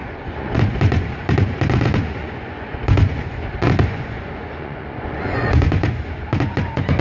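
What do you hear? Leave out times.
Aerial fireworks display.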